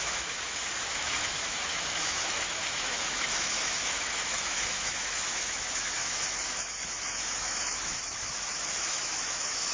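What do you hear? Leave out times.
Steady outdoor street ambience: an even hiss over a low rumble.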